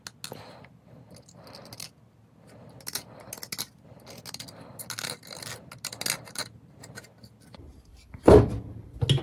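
X-Acto hobby knife scraping and scratching in short strokes at the axle holes of a 3D printed plastic frame wall, trimming off support remnants and burrs. Near the end comes one loud knock as the plastic part is set down on the wooden workbench, then a few light clicks of tools.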